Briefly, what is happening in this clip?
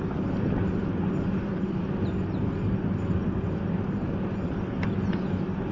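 A vehicle running along a road: steady engine and road noise.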